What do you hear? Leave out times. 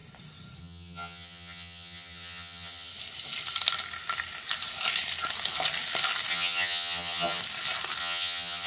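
Cumin seeds and chopped garlic sizzling in hot oil in a nonstick pot, stirred with a spatula that clicks and scrapes against the pan.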